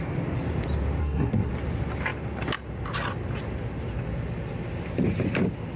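Cardboard packaging rustling and scraping, with a few sharp clicks and knocks, as a small RC crawler truck is pulled out of its box insert, over a steady low hum.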